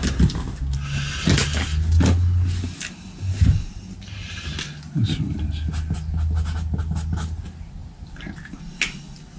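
Cardboard boxes and packing materials being handled on a table: rustling and scraping with a few sharp knocks and clicks, over a low hum that comes and goes.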